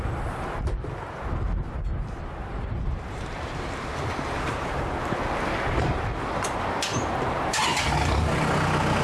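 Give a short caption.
Tractor diesel engine running.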